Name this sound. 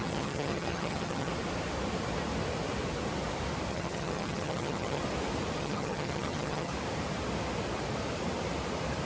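river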